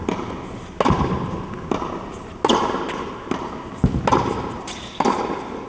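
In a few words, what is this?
tennis ball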